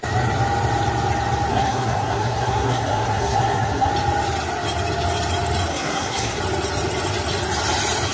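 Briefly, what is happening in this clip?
TGM8KM diesel-hydraulic shunting locomotive running as it moves off with a coach.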